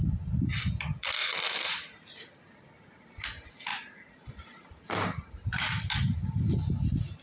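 Plastic action-camera mounts and accessories being handled and set down on a wooden table: a rustle of plastic packaging about one and a half seconds in, then a run of separate sharp clicks and knocks.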